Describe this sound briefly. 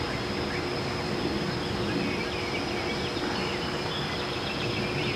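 Outdoor ambience.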